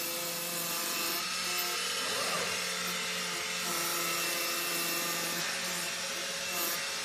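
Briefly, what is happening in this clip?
CNC oscillating knife cutting machine running while its pressure roller creases corrugated cardboard.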